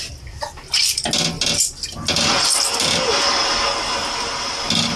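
Hands stretching and kneading mozzarella curd in a steel pot of hot liquid: light clinks and knocks against the pot's metal side at first, then steady swishing of the liquid from about two and a half seconds in.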